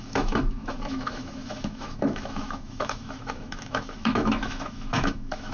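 A few scattered light knocks and taps as a cardboard trading-card box is handled and its boxed packs are set down on a table, the sharpest knock a little over one and a half seconds in.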